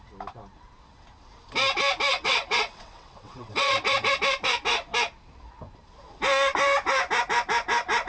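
Duck call blown in three runs of loud, quick quacks, about six a second, with short pauses between; the last run is the longest.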